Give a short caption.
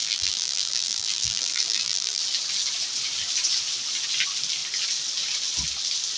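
Heavy tropical downpour: a steady hiss of rain pouring onto a waterlogged street.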